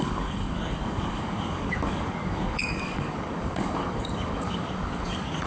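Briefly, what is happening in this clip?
Tennis balls struck by rackets and bouncing on a hard court during a rally.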